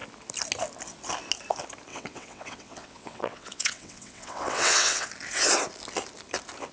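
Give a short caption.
Close-miked chewing of a fried chicken burger: crisp crunching of the breaded chicken patty through the soft bun.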